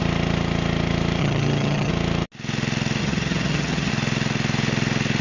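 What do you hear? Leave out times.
Engine of a large water pump running steadily, drawing water out of a lake.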